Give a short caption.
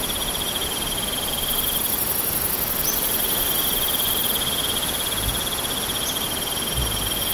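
Insects trilling.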